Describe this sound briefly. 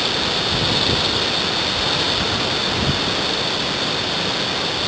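Steady rushing of ocean surf breaking and washing toward the shore.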